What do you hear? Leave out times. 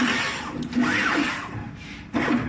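NeoDen N4 pick-and-place machine running, its head and gantry motors whirring in quick repeated bursts with short pauses between moves as it picks components from the feeders and trays and places them on the board.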